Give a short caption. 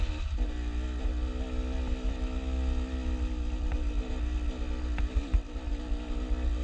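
Dirt bike engine running under load on a rough climb, its note rising and falling with the throttle and breaking off briefly several times as the rider shifts or rolls off. A heavy wind rumble on the microphone runs underneath.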